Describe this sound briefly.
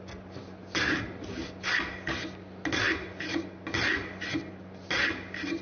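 Hand plane shaving a strip of wood clamped in a vise.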